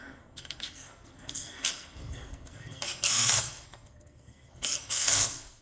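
Makita cordless impact driver with a long bit running in two short bursts, under a second each, on the housing screws of a Makita DTW1001 impact wrench. Light clicks of parts being handled come before them.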